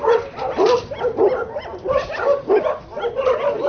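Dogs barking in a quick run of short barks, about two to three a second.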